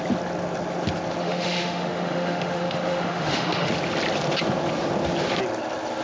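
Steady low hum and wind noise on a bass boat, broken by a handful of short, sharp knocks and clicks as people move and handle gear on the deck.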